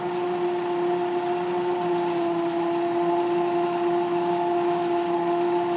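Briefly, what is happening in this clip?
Claas Jaguar 840 forage harvester chopping maize: a steady high-pitched whine from its chopping gear over the engine and crop flow.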